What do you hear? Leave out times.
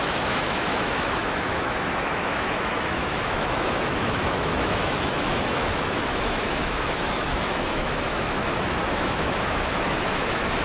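Surf breaking and washing up over a flat sandy beach, a steady rushing wash of waves.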